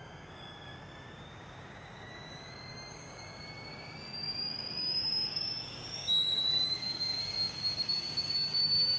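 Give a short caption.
Tea kettle whistling.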